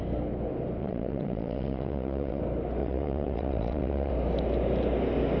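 Steady low rumble of a sportfishing boat's engine running, growing a little louder near the end.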